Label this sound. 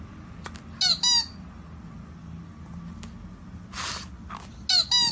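tablet game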